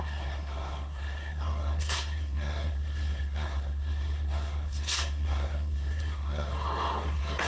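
A man's hard, gasping breaths as he pulls strokes on an air rowing machine, the three loudest about two and a half to three seconds apart, over a steady low hum.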